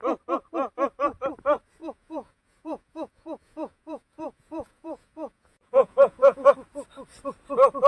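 Animal calling: a long run of short pitched notes, each rising then falling. They come about six a second, slow to about two a second, pause briefly, then speed up again about six seconds in.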